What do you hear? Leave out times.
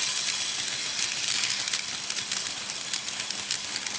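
Märklin H0 model trains running on metal M-track, the wheels clicking and clattering over the rail joints.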